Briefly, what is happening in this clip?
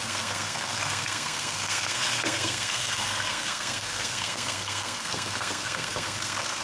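Chicken wings deep-frying in hot oil in a pan.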